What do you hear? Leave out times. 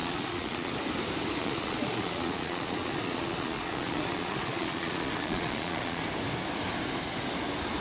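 Surma River floodwater rushing through a breached dike in a steady, loud roar of turbulent water.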